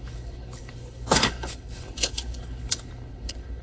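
Pet feeding bowls being handled: a short, loud scrape about one and a half seconds in, then a few light knocks and clicks.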